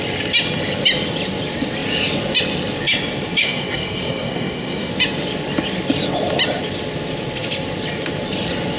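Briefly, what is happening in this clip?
Birds calling.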